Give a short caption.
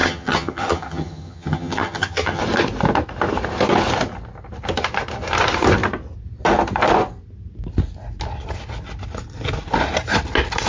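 An action-figure package being opened by hand: the clear plastic blister tray and the cardboard box and insert crinkle and crackle, with irregular sharp clicks and snaps of the plastic throughout.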